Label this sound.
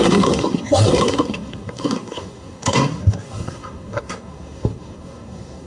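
sewing machine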